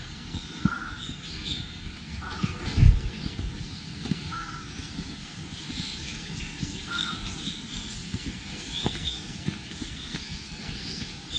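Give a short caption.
Many wild birds chirping and calling without a break.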